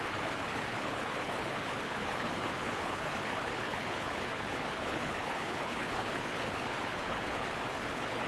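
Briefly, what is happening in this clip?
Steady rushing of water at an Erie Canal lock, an even noise that does not let up.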